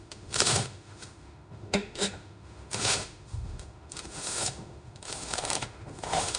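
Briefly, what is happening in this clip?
A knife sawing through the crisp baked crust of a spinach strudel.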